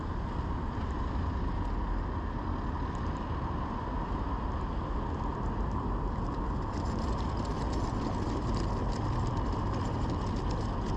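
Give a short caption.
Steady rumble of wind and road noise from a moving bicycle ridden beside car traffic.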